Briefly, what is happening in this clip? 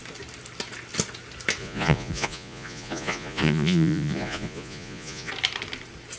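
Food frying in a pan, a steady sizzle broken by scattered crackles and pops.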